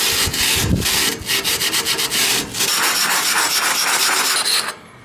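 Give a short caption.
An abrasive scouring pad is scrubbed back and forth over a rusty cast iron grill grate to rub off the rust.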